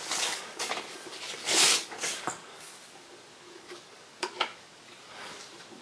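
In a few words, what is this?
gramophone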